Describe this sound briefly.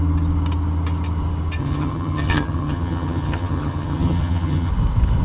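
Sliced beef short rib sizzling and crackling as it fries in a cast iron skillet on a gas camp stove.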